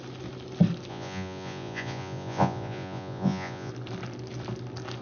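Wooden spatula pressing injera pieces down into firfir sauce in a metal saucepan, with a faint sizzle from the hot sauce. A few soft knocks of the spatula against the pan.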